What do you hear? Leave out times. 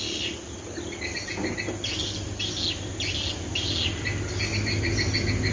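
Insects and birds chirping: repeated bursts of high chirping with several short, quickly pulsed trills.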